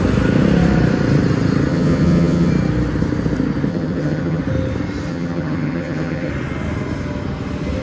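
Motorbike engine running steadily close by, a dense low-pitched drone with a fast pulse, easing off slightly about halfway through.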